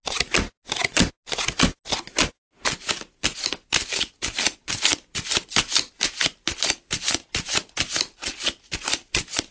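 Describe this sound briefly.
Playing cards being handled: rapid crisp card clicks and snaps.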